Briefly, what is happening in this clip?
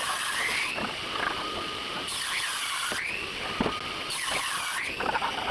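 Table saw running and cutting a sheet of HPL laminate, with a loud whine that dips and climbs back several times as the sheet is fed into the blade.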